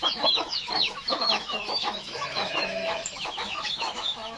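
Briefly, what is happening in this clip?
A flock of free-range village chickens clucking and calling as they forage, with rapid high-pitched chirping running through most of it.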